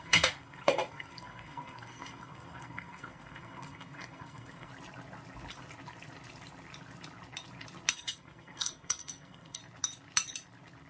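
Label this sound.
pots and pans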